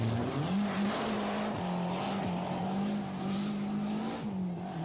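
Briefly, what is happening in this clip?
Turbocharged Saab rally car's engine held at high revs while the car slides on loose gravel, spraying stones from the tyres.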